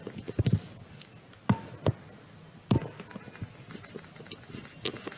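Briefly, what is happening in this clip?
Stylus tapping and sliding on a tablet screen during handwriting: a scatter of sharp clicks, about six of them prominent, with fainter ticks between.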